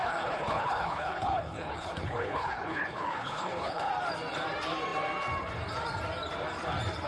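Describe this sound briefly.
Basketball being dribbled on a hardwood gym floor, repeated bounces under the steady chatter of a crowd in a large, echoing gymnasium.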